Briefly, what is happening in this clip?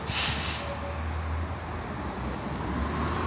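2012 New Flyer C40LF CNG city bus passing close and pulling away.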